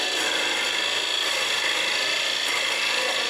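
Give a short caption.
Wood lathe running while a 1¾-inch Forstner bit, fed from the tailstock quill, bores into the spinning wood: a steady cutting noise over the lathe's whine.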